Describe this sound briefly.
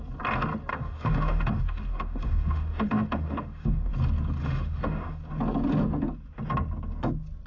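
Cast net being hauled hand over hand back into a small boat: water splashing and streaming off the mesh, with many short knocks and rattles, over a steady low rumble.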